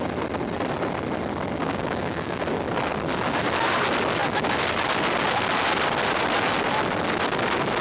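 A motorboat running at speed, with the rush of the hull through the water and wind buffeting the microphone. The noise grows louder about three and a half seconds in.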